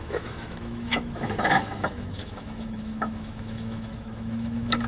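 Scattered light clicks and knocks of hand tools and a suspension drop link being handled, over a faint steady hum.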